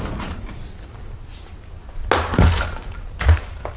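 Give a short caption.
Axe splitting a birch round on a chopping block.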